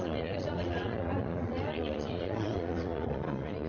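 Steady background voices and court noise, with one sharp, loud smack about three seconds in from the rubber handball in play.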